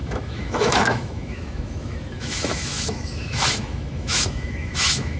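Hands pulling apart and working a cotton ball for a fire roll: a run of short, scratchy rustles about two thirds of a second apart, with a sharper click about half a second in.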